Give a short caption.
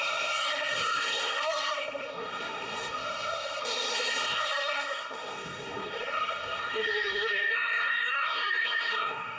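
Several German two-tone emergency vehicle sirens (Martinshorn) sounding at once, out of step with each other, each stepping back and forth between a high and a low note.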